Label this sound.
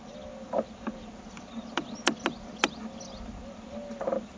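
nature ambience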